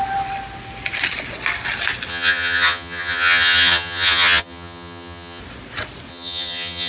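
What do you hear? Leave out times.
Masking tape being peeled off the edge of a painted canvas in several separate pulls.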